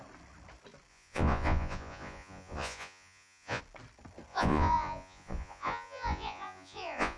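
Plastic water bottles flipped and landing on a tabletop: about five sharp thuds, a second or more apart.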